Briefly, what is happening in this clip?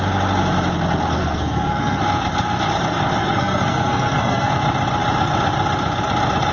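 Old road roller engine idling after a cold start.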